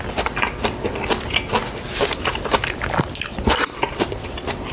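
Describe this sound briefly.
A person chewing and crunching food close to the microphone, many small crunches and wet clicks in an irregular run.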